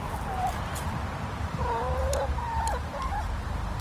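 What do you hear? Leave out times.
Hens making soft, drawn-out wavering calls.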